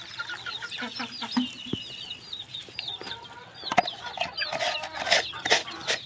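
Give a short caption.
Chickens clucking and calling close by, over water being poured from a plastic jug into a plastic pot, with sharp knocks scattered through.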